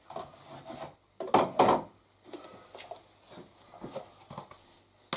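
Scattered knocks, rubbing and scraping as a plastic tub of salt is fetched and its lid taken off, with two sharp clicks near the end.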